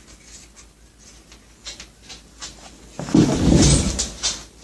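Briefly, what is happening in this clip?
Small cardboard and plastic packaging being handled during an unboxing: a box sliding out of its sleeve, a lid opened and contents lifted out, with scattered rustles, taps and a sharp click, and quiet gaps between them.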